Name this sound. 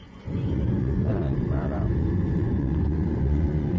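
space heater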